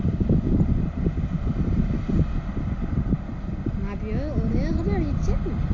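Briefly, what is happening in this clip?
A New Holland combine harvester running steadily as it harvests, heard from a distance, under a gusty low rumble of wind on the microphone.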